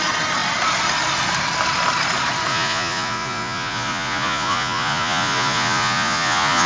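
Small DC gear motors of a two-wheel-drive Arduino RC car whirring steadily as the car drives, cutting off shortly before the end.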